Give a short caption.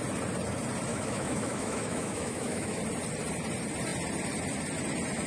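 Malkit combine harvester running, its engine and threshing works making a loud, steady din, with wind noise on the microphone.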